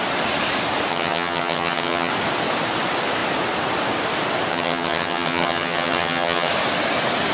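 Rushing river water, a steady, even hiss of falling and flowing water.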